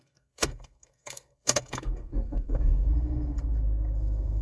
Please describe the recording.
Sound effects > Vehicles
Key Ignition
Key turning twice and starting the engine; Keys rattling and turning, starter motor running, engine revving up. Recorded on the Samsung Galaxy Z Flip 3. Minor noise reduction has been applied in Audacity. The car used is a 2006 Mazda 6A.
vehicle, ignition, car, start, key-ignition, engine, car-interior